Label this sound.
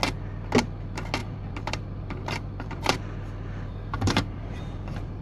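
cooling fan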